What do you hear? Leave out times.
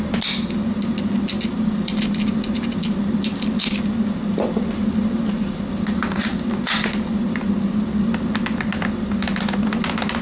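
Small hard clicks and clacks as a Surefire weapon light is fitted and clamped onto the accessory rail of a WE P226 gas blowback airsoft pistol.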